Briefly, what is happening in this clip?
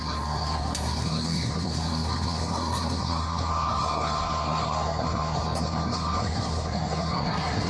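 Engine of a Princeton PB70 truck-mounted forklift running steadily as it drives over a dirt site.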